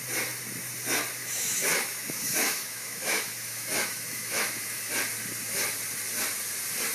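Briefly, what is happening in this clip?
Peppercorn A1 Pacific steam locomotive 60163 Tornado pulling away with its train, its three-cylinder exhaust chuffing over a steady hiss of steam.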